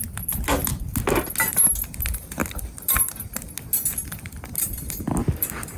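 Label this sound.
camp tripod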